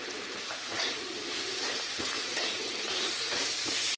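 Green peas shallow-frying in oil in a metal kadhai, a steady sizzle, while a steel spatula stirs them with several sharp scrapes against the pan. The sound cuts off suddenly near the end.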